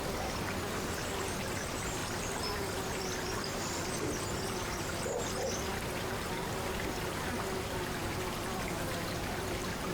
Povoa Dos Leiras Entrance Portugal - PovoaDosLeirasEntrance02
small road in Povoa das Leiras, water is running over the cobblestone road, animals behind the metal doors of the buildings
world listening day